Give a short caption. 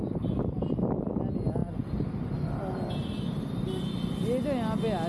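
Motorcycle engine running and wind noise as the bike rides slowly and pulls up.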